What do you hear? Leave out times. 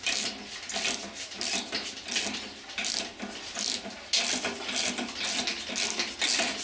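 Socket ratchet wrench clicking in quick runs of pawl clicks, with short gaps between strokes, as it turns a bolt inside a squirrel-cage blower housing.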